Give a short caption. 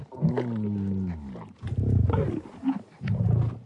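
Camel calls: a long, loud call.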